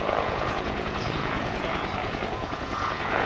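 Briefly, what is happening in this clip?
Bell UH-1H Iroquois (Huey) helicopter in flight, the rapid rhythmic beat of its two-bladed main rotor over the whine of its turboshaft engine. It grows gradually fainter as it flies away.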